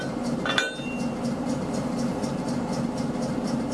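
A diesel engine idles steadily, with a regular light ticking. Twice in the first second, the louder about a second in, there is a sharp metallic clink from a railway coupling being handled between the buffers.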